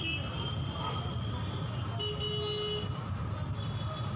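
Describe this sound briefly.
Busy street traffic rumbling steadily, with vehicle horns tooting several times.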